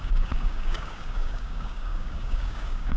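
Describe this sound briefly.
Wind buffeting a body-worn action camera's microphone in a gusty low rumble, over water splashing and sloshing as someone wades through shallow water.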